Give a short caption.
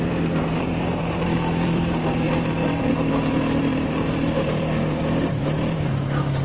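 Quad bike engine running while riding over the dunes.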